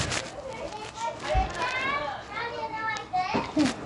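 Children's voices chattering faintly in the background, with a couple of sharp knocks, the loudest just before the end.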